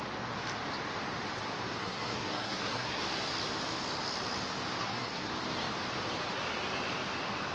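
Steady rushing background noise, even throughout, with a few faint clicks.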